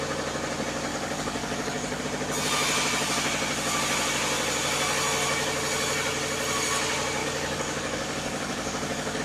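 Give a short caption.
Engine-driven vertical bandsaw mill running steadily while it saws a log lengthwise. A loud hiss of the blade in the wood comes and goes as the log is pushed through, and the engine pitch dips slightly under load.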